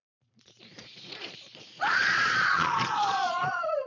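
A long, loud scream that falls steadily in pitch, starting about halfway through, preceded by a rising rushing noise.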